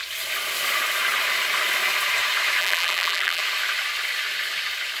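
Plantains frying in hot oil in a wok, a steady sizzle that grows louder about a second in.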